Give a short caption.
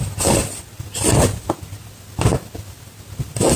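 A cross-stitch needle punching through the fabric, with embroidery floss drawn through after it.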